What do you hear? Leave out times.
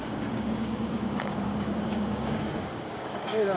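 Voices of people nearby.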